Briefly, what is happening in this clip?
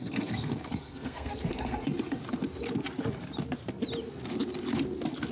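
Young racing pigeons squeaking in a loft.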